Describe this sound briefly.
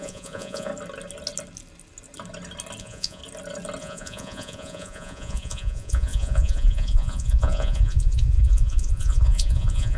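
Bathroom tap running into a sink, the stream splashing over a razor rinsed under it. A few sharp clicks and a knock come first.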